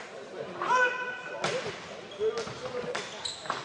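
Indoor hockey play in a sports hall: several sharp clacks of sticks and ball on a hard floor and boards, with players' voices calling out.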